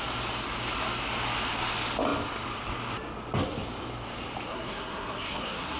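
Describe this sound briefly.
Brown gravy in a cast-iron skillet hissing steadily as water from a kettle is poured onto the hot browned flour and grease.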